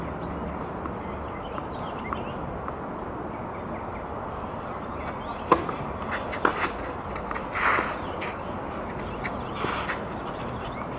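Tennis ball struck by rackets: a sharp serve about five and a half seconds in, then rally shots about a second or more apart. Two longer, rougher sounds come between the shots. The court sounds steady and outdoor throughout.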